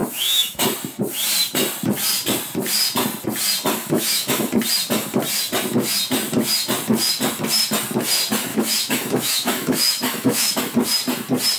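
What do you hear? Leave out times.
Foot-operated bellows pump inflating an inflatable boat: quick, even strokes, each pushing a rush of air with a short high squeak.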